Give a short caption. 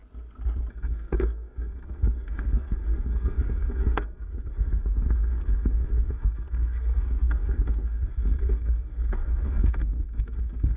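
Wind buffeting the microphone of a camera on a mountain bike ridden along a rough, leaf-covered dirt trail, with the bike rattling and knocking over bumps.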